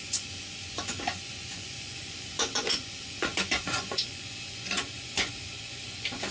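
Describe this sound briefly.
Light clicks and clinks of a Hario Mini Mill Slim hand coffee grinder being handled on a table: the glass jar, plastic parts and metal crank knocking together.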